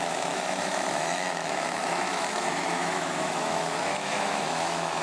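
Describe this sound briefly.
Many large radio-control aerobatic planes hovering together, their engines and propellers running at once in a dense, steady drone of overlapping engine notes that waver in pitch as each pilot works the throttle.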